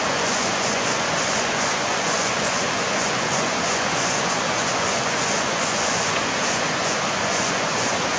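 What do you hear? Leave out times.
Steady rushing of flowing water, an even, unbroken hiss that does not change.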